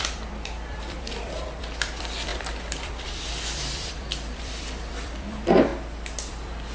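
Origami paper rustling and crinkling as it is folded and opened out by hand, in short scattered crackles, with one louder bump about five and a half seconds in.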